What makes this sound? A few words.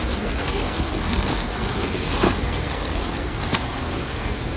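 crowd ambience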